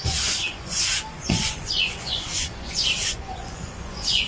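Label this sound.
dough handling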